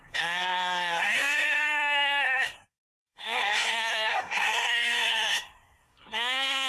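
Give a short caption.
Sheep bleating.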